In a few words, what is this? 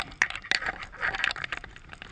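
rustling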